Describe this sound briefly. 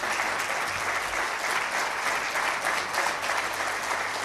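Audience applause: many people clapping steadily in a dense patter.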